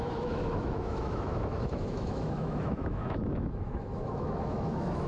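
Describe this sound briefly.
Wind rushing over the microphone as a spinning, swinging fairground thrill ride carries the rider through the air, with a steady hum of tones underneath.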